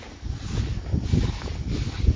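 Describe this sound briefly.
Footsteps on soft dirt with wind rumbling on a phone microphone, an uneven low rumble that comes and goes.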